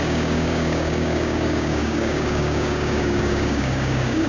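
ATV engine running steadily while riding across grass, its note shifting slightly up and down with the throttle.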